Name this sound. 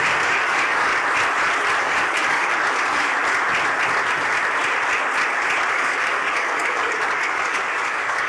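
applause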